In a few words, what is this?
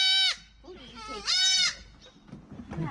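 goat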